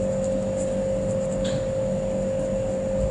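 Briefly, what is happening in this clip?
Steady low electrical hum holding two even tones.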